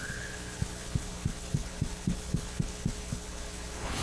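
A run of about ten soft, muffled low thumps, roughly three a second, over a faint steady hum.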